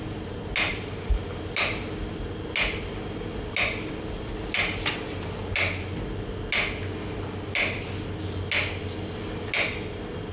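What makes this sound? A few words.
ticking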